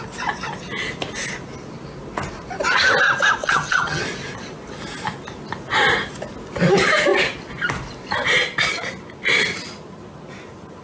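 Human laughter in several short bursts with quiet stretches between, loudest about three and seven seconds in.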